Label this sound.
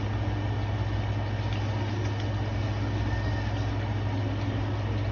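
hum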